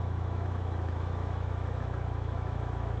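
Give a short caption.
Motorcycle engine running steadily on the move.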